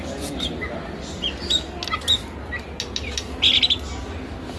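Guinea fowl giving short, high chirping calls at scattered moments, with a quick run of brighter calls and a few sharp clicks about three to four seconds in.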